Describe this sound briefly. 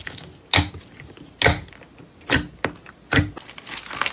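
Slime being worked by hand.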